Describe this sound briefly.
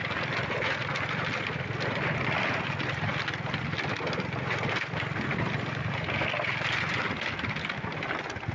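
Motorcycle engine running at low speed as the bike rides over a woven bamboo bridge deck.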